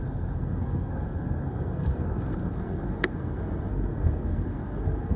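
Steady low rumble of a vehicle driving, with one sharp click about three seconds in.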